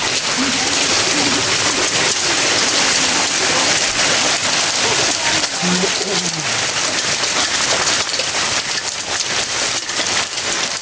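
Hail falling steadily: a dense, even patter of hailstones striking the grass and yard surfaces.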